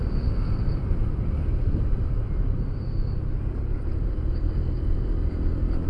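Motorcycle riding at a steady cruise: the engine runs evenly under a constant low rumble of wind and road noise on the microphone.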